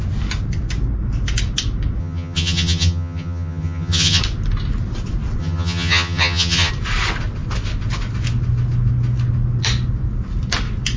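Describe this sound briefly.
Ratcheting torque wrench clicking in short runs of quick clicks as the ARP head-stud nuts on a Honda D-series engine are torqued down in steps.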